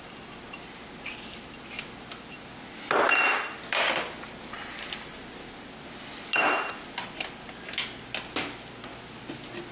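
Containers and a measuring cup knocking and clinking against a stainless steel saucepan as sauce ingredients are dumped in: a few sharp, briefly ringing clinks about two and a half to three and a half seconds in, another near the middle, then a string of lighter clicks.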